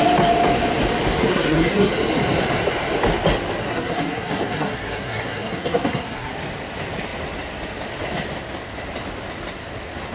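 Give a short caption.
JR East E129 series electric train pulling away from a station: the motors whine, rising in pitch as it gathers speed, and the wheels click over rail joints.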